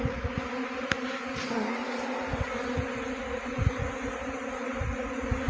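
Many honey bees flying and buzzing: a steady hum, with scattered low thumps on the microphone and a single click about half a second in.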